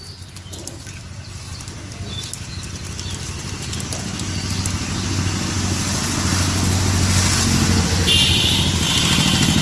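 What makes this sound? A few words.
engine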